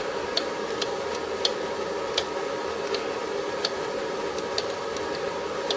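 Small sharp clicks, about two a second and unevenly spaced, from the NanoVNA-F's jog switch being pressed to step the marker frequency, over a steady low electrical hum.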